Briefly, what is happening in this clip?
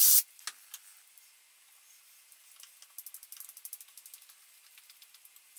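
Hand screwdriver driving a screw to fasten an MDF sheet down.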